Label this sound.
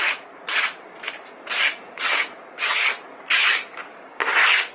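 knife cutting paper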